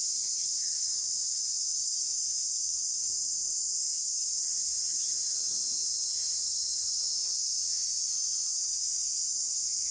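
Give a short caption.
Steady, loud high-pitched drone of a tropical insect chorus.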